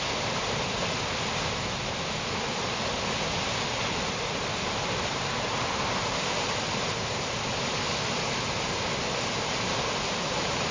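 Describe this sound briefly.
Flood-swollen, muddy river water pouring over a weir into churning whitewater: a loud, steady rush.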